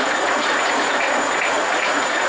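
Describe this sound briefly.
Clarke CL500M mini lathe running under power on a light scratch pass for a left-hand thread: a steady whirr from the motor and gears with irregular ticking and clicking throughout.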